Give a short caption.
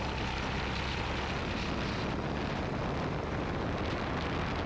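Onboard sound of a racing go-kart's engine running hard at speed, with wind buffeting the microphone.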